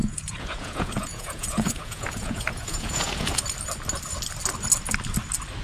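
Dogs panting, with irregular footsteps and paws scuffing and clicking on a dirt and gravel trail.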